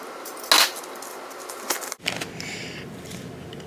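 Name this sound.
toy cars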